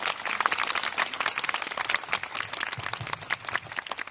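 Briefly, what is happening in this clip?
An acoustic guitar's last note rings out and fades.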